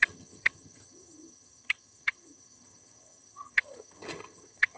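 Touchscreen keyboard key-press clicks as letters are typed on a phone: about six short, sharp taps at an uneven pace.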